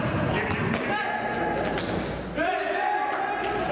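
A basketball being dribbled and bouncing on a gym floor during play, in a large echoing hall. A voice with long held notes runs over it.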